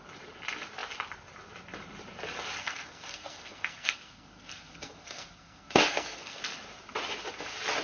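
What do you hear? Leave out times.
Hands untying a ribbon and unwrapping a small gift package. Intermittent rustling and crinkling of the wrapping.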